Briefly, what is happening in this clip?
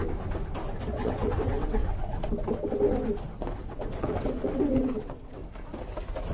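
Racing pigeons cooing in their loft: many low, wavering coos from several birds overlapping throughout.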